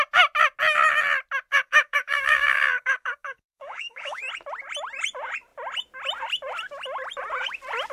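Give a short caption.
Farm fowl calling: a long run of fast, rattling calls.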